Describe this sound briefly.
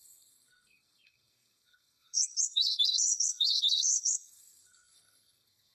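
Cinereous tit (gelatik batu) singing in six bursts of rapid, repeated high down-slurred notes.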